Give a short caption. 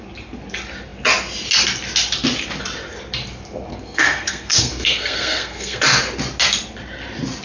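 Freshwater snails in curry being sucked out of their shells by mouth.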